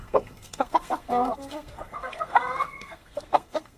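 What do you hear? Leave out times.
Chickens clucking in short repeated calls.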